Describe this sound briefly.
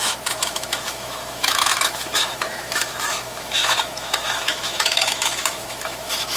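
Scissors cutting through thin, lightweight cardboard: a string of irregular snips and rasping cuts as the blades work around a curved outline.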